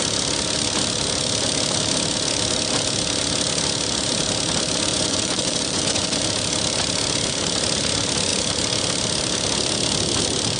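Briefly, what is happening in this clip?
Minibike engine running steadily while riding along at cruising speed, mixed with a steady rush of wind and road noise.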